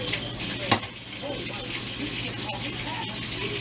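Kitchen sink faucet running steadily while dishes are washed by hand, with a single sharp clink about a second in.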